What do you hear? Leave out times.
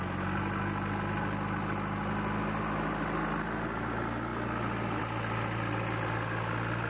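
JCB 3DX backhoe loader's diesel engine running under working load, its pitch stepping up and down several times as the machine digs and pushes soil.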